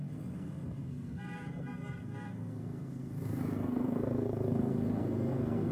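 Honda PCX 150 scooter's single-cylinder engine running at low riding speed, with a vehicle horn tooting once for about a second, about one and a half seconds in. About three and a half seconds in the sound swells louder for some three seconds as an oncoming motorbike passes close by.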